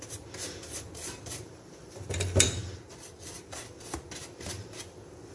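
Silicone pastry brush stroking and dabbing melted butter over freshly baked buns in a metal baking tray: soft repeated rubbing with light taps. There is one louder bump about two and a half seconds in.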